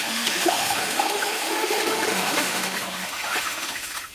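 Water poured from an aluminium jug into a large copper pot: a steady gushing splash that thins out and fades near the end as the jug empties.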